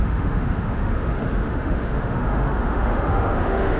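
Steady city road-traffic noise: a continuous low rumble of cars passing on a busy street.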